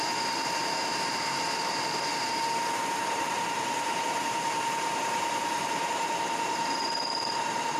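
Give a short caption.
Milling machine running steadily with a steady high whine, taking a plunge cut with an end mill.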